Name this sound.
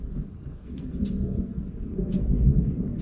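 thunder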